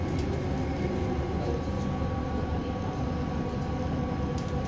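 Interior running noise of a Bombardier Innovia Metro 300 train cruising on elevated track: a steady rumble with a thin steady whine over it and a few faint clicks.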